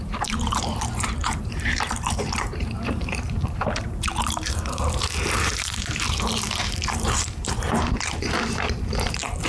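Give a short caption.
Close-up crunching and chewing of BHC Bburinkle seasoned fried chicken: crisp coated skin is bitten off the drumstick and chewed with the mouth, a steady stream of irregular crunches.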